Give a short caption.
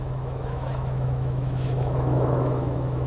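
Steady high-pitched chirring of insects over a low steady hum.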